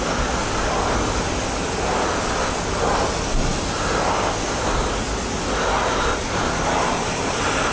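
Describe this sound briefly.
Self-service car-wash high-pressure lance spraying a dirty motorcycle on the dirt-loosening program: a steady hiss of the water jet spattering off the bike, with a few sharp clicks along the way.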